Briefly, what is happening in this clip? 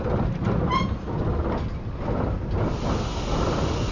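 Electric rack-railway train running, a steady rumble and rattle.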